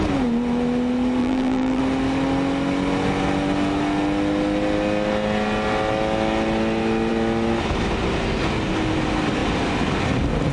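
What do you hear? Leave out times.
BMW 525i E34's M50B25TÜ 2.5-litre 24-valve straight-six under acceleration on track, heard from inside the cabin over tyre and road noise.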